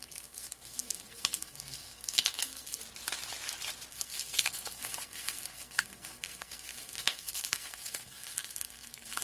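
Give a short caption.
A shiny wrapper handled and unwrapped by hand, crinkling and crackling irregularly with small tearing sounds.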